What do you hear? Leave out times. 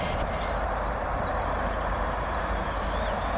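Virgin Trains Class 390 Pendolino electric train passing close at speed, a loud steady rumble of wheels on rail with a clickety-clack.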